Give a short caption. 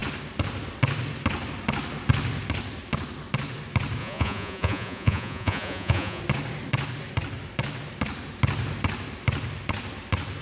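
Two basketballs dribbled at once on a hardwood gym floor.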